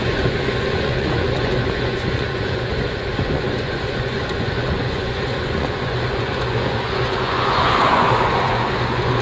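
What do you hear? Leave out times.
Steady wind rush and road noise picked up by a bicycle-mounted camera riding at speed, with motor traffic on the road.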